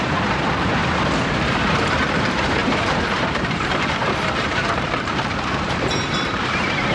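Clatter and rattle of a horse-drawn fire engine rolling in, with hooves and iron-rimmed wheels, over the crackle of a large blaze. A brief high metallic ring comes about six seconds in.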